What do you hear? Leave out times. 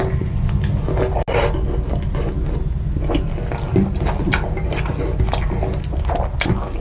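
Close-miked chewing and biting of chicken curry and rice eaten by hand: wet mouth smacks and clicks throughout.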